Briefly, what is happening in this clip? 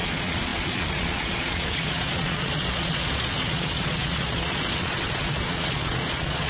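Heavy downpour: rain falling steadily and hard, with runoff pouring in sheets off a roof edge and splashing onto the ground below.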